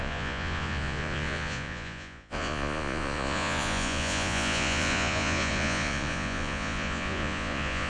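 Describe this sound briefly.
Street traffic and vehicle noise: a steady engine drone with tyre hiss on a wet road.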